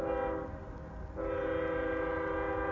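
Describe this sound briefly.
Locomotive horn sounding a short blast.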